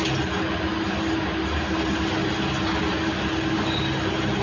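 CNC lathe running its automatic machining cycle, the spindle turning the chuck and workpiece at steady speed while a turret tool cuts. A constant hum with an even hiss over it.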